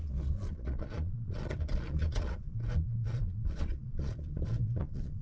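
Hands fitting a cable plug into the Garmin AIS 800 transponder: a run of small irregular clicks, taps and rubs, a few each second, over a steady low hum.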